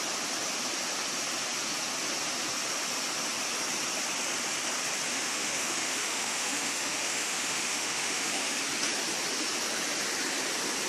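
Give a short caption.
Rocky stream rushing over boulders and small cascades, a steady hiss of running water. A few brief clicks break through it.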